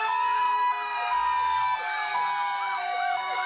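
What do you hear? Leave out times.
Several fire truck sirens wailing at once as the trucks drive past.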